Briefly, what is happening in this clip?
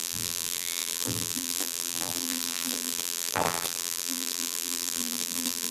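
Cooked ground beef sizzling steadily in the stainless steel inner pot of an electric pressure cooker, with a few sharp clicks scattered through.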